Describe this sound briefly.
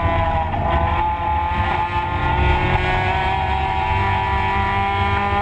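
Honda Civic race car's four-cylinder engine heard from inside the stripped cabin, pulling hard around a track.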